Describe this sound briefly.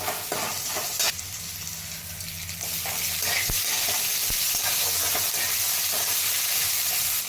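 Onion, peanuts and green chillies frying in hot oil in a non-stick kadai, a steady sizzle, with a steel spatula stirring and scraping the pan and giving a few sharp taps.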